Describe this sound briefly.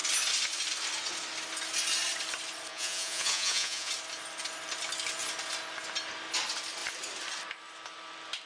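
Hegenscheid 105 underfloor wheelset lathe turning a railway wheel: a steady machine whine under a dense crackle of metal chips breaking off and falling.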